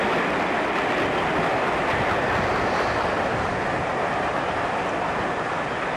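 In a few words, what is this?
steam locomotive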